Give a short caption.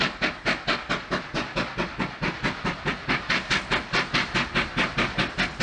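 NSW steam locomotive 3801 passing under steam, its exhaust beating fast and evenly with steam hiss.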